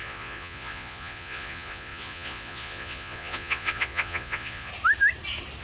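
A bird chirping: a quick run of short, sharp chirps about three and a half seconds in, then two loud rising whistled notes.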